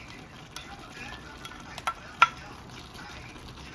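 Diced carrots tipped into a nonstick frying pan of simmering chopped bopis and stirred in with a spatula. A faint sizzle runs under a few sharp clicks of the bowl and spatula against the pan, the loudest about halfway through.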